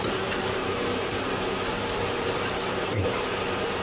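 Steady low background hum with a few faint clicks of hands pressing breadcrumbs onto a breaded veal cutlet on a plate, and one brief short sound about three seconds in.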